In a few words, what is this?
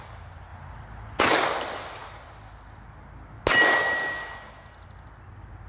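gunshot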